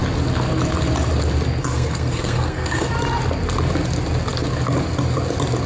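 Wire whisk stirring thick, wet cake batter of rice and oat flour in a glass bowl: faint squishing of the batter with scattered light clicks of the wires against the glass.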